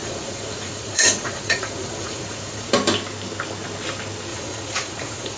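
Balushahi dough rounds sizzling gently in hot oil in a steel pot on low flame, with a few sharp clinks of the spatula against the pot: the loudest about a second in and another pair about three seconds in.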